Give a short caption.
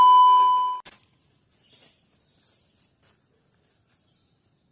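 Busy street-market noise that cuts off abruptly.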